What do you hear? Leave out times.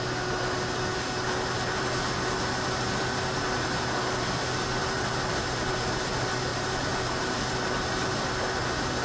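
ParkZone Icon A5 RC plane's electric motor and propeller whining steadily in flight, close up from the onboard camera, with rushing airflow noise.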